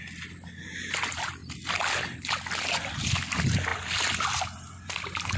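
Footsteps squelching and sloshing in wet river mud and shallow water: an irregular series of soft wet noises starting about half a second in.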